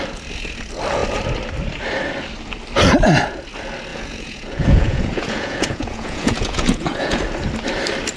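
Mountain bike riding over a dirt singletrack trail: a steady rumble of tyre and ground noise with rattling from the bike, a brief loud burst about two and a half seconds in and a low thump about two seconds later.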